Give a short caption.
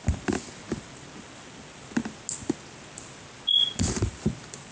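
A gloved hand squeezing and poking a greasy slime made from Vaseline and mouthwash: scattered quiet clicks and sticky taps in small clusters.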